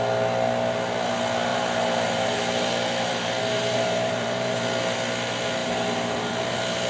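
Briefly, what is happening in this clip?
Diesel locomotive engine running steadily at a constant speed, a continuous low hum with a strong mid-pitched drone on top.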